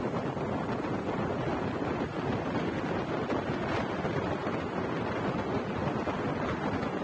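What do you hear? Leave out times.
Steady rush of wind on the microphone of a fast-moving vehicle, with vehicle engine noise blended into it and no clear engine note standing out.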